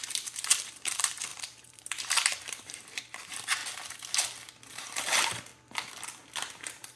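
Foil wrapper of a Panini Mosaic hobby card pack being torn open and crinkled in the hands, a run of irregular crackles and rustles, loudest about two seconds and five seconds in.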